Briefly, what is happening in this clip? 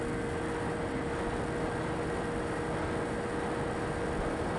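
Onboard sound of a model aircraft in flight: its motor and propeller hum at a steady pitch, with wind rushing and buffeting over the microphone.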